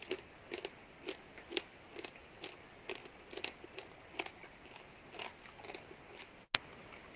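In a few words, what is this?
chewing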